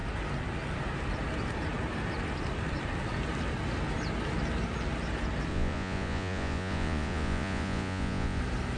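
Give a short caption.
A car driving at speed on a paved road, with steady road and tyre noise and a low hum underneath.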